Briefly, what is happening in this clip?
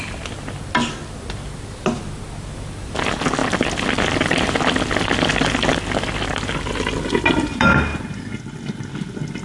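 Soy braising sauce bubbling and sizzling in a wok around slices of tofu 'vegan chicken'.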